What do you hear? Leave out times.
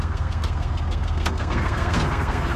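Ursus C-360-3P tractor's three-cylinder Perkins diesel dropping from working revs to a steady idle.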